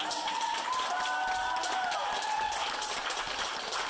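Small audience clapping steadily, with voices cheering in long held whoops over the applause for the first two and a half seconds.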